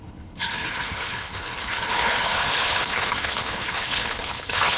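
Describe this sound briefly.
A few sharp clicks.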